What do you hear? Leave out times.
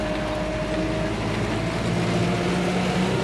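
Jeep engine and road noise heard from inside the cab while driving. The engine note rises and falls steadily.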